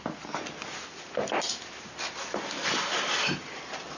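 Handling noises in a garage workshop: scattered knocks and clicks with some rustling, the loudest a pair of sharp knocks about one and a half seconds in.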